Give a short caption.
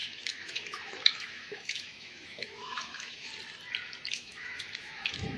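Dry, roasted pumpkin leaves crackling and crinkling as fingers pick them apart on a plate: scattered small sharp clicks.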